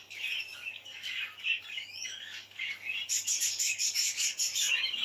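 Caged canaries chirping, short high calls scattered throughout, with a quick run of sharp chirps starting about three and a half seconds in.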